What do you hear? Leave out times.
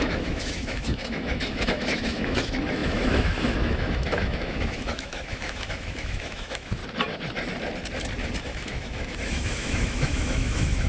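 Mountain bike being ridden downhill: wind buffeting the helmet camera's microphone over the rumble of tyres on dirt, with frequent clicks and knocks from the bike rattling over rough ground.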